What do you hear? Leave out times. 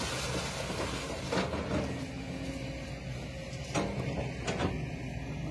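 Kobelco hydraulic excavator's diesel engine running under load while its bucket crushes and drags sheet-metal roofing and timber, with repeated scraping and crashing noises at irregular times over the steady engine drone.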